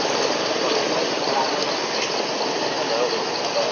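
Steady forest background noise with a faint high insect drone, and a few faint short wavering calls or voices partway through.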